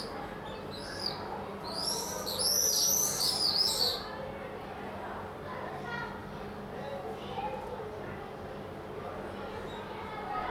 Leopld ha-Sheni St, Acre, Israel - Neigborhood in Acre
3 May 2018, 13:30